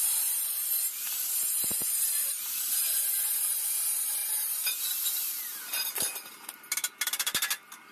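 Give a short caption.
Stick (arc) welding on steel: the electrode's arc crackling and hissing in two long runs, with shorter bursts and clicks in the quieter stretch between them.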